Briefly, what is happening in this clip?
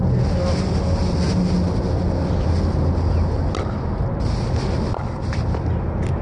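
Pickleball paddles hitting a perforated plastic pickleball.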